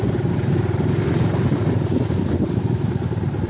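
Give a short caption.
Steady engine drone and rushing road noise of a motor vehicle under way.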